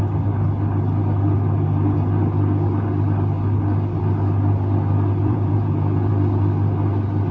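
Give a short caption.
Bauknecht WAP9988 front-loading washing machine's drum motor running steadily, tumbling a wet, sudsy load of laundry during the wash phase: a steady low hum with the swish of the load.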